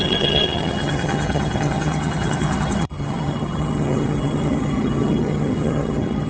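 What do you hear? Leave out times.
Steady road traffic noise.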